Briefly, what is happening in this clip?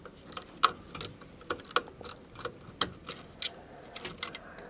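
Irregular small clicks and ticks of a number one Phillips screwdriver working the screw terminals on a variable frequency drive's terminal block as its top row of wires is loosened and freed.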